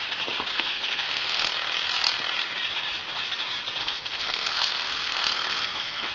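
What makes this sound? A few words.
toy motor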